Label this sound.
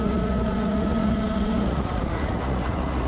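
kart engine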